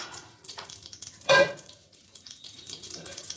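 Steel ladle stirring gram-flour batter cooking in sugar syrup in an aluminium kadai, with a soft bubbling under it. About one and a half seconds in, the ladle scrapes against the pan with a brief, loud metallic ring.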